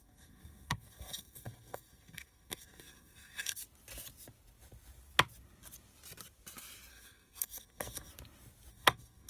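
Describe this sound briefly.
Cardstock panels being folded along score lines and burnished with a bone folder, with soft rubbing and scraping of the folder over the paper. Scattered light taps and clicks come as the panels are pressed and set down on the craft mat.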